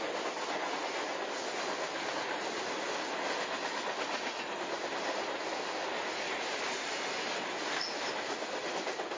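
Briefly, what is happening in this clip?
Freight train of tank cars rolling past close by: a steady, loud noise of steel wheels running on the rails, with a clatter as the wheels pass over the rail joints.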